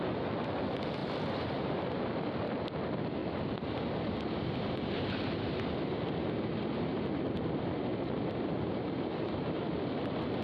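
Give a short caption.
Wind buffeting the microphone of a moving vehicle, mixed with road noise: a steady rush of noise with no pitch.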